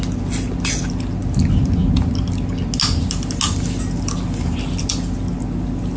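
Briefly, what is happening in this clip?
Crab shells being cracked and pulled apart by hand, giving a dozen or so sharp snaps scattered through, with close-up chewing of the crab meat over a steady low hum.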